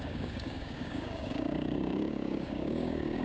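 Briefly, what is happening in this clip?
Yamaha dirt bike engine ridden hard off-road, its pitch repeatedly rising and falling with throttle and gear changes.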